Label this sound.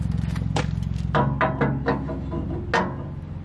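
tractor engine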